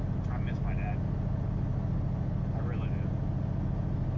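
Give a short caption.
Semi truck's diesel engine running steadily at highway speed, heard from inside the cab as a continuous low drone.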